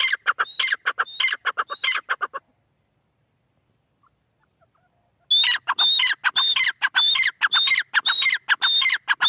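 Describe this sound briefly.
Grey francolin calling.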